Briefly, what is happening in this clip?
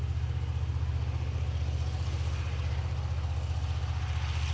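Diesel engine of a TasRail coal train's locomotives running with a steady low hum as the train approaches, growing slowly louder.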